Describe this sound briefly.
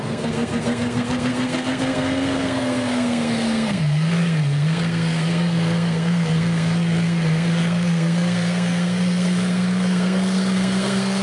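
Diesel pickup trucks at full throttle pulling a weight-transfer sled in a 2.6 smooth-bore class pull.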